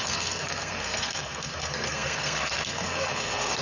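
Tap water running from a faucet, the stream splashing off a small countertop sample held in it and into the sink, with a few sharper splashes.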